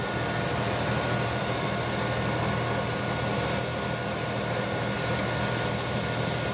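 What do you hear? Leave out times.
Excavator-mounted EX-Drill 400 top-hammer rock drill on T45 rods drilling into rock: a loud, steady mechanical din.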